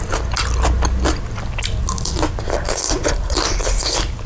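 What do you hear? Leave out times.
Raw cucumber slices being bitten and chewed: a run of irregular crisp crunches.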